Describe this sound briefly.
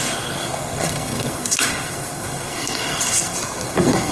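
A handful of short clicks and scrapes from plastic pry tools (guitar picks and a spudger) working along the edge of a cracked iPad 2 digitizer glass as it is lifted off its heat-softened adhesive.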